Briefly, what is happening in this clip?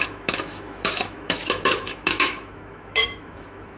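A metal spoon clinking against a plate and a glass mixing bowl.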